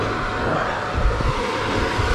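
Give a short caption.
2023 Kawasaki KX450SR dirt bike stopped with its engine running and its radiator cooling fan whirring steadily, keeping the hot engine's temperature down.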